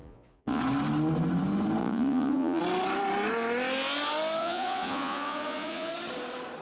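A car engine accelerating hard, starting abruptly about half a second in, its pitch climbing steadily for about five seconds before fading away near the end.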